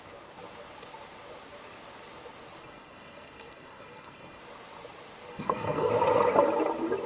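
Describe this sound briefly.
Scuba diver breathing through a regulator underwater.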